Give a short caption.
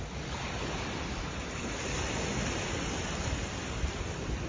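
Steady wind noise buffeting the microphone outdoors.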